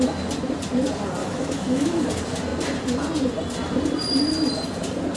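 A pigeon cooing over and over, a run of low, soft, rising-and-falling coos, with a few faint clicks.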